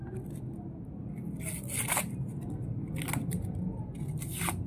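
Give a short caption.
Kitchen handling sounds: scattered sharp clicks and knocks with bursts of rustling and tearing, as when food and utensils are handled during preparation.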